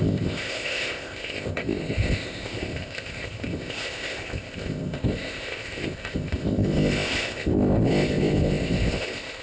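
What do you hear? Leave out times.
Alpine skis scraping and rasping over dry, unwatered plastic mesh dry-slope matting during a fast downhill run.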